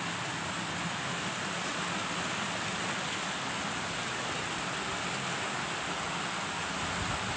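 Steady hiss of heavy rain and tyres on a flooded road, heard from inside a moving car.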